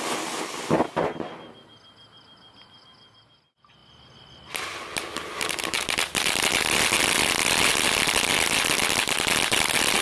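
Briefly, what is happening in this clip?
Black Cat Neon Nights 200 g consumer firework fountains spraying glitter with a dense crackling hiss.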